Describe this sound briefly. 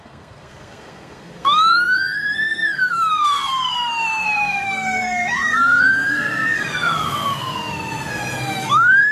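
Steady city traffic noise.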